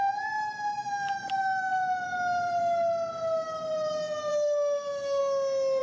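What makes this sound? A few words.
siren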